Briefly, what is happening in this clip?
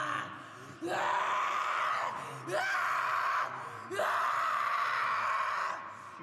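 A woman screaming over and over.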